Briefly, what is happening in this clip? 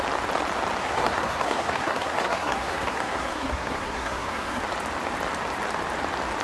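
Steady rain falling on a tent shelter's fabric roof, an even hiss with scattered individual drops.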